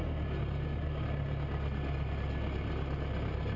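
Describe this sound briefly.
Massey Ferguson 590 tractor's four-cylinder diesel engine running steadily while driving, heard from the cab. Its note shifts slightly a couple of times.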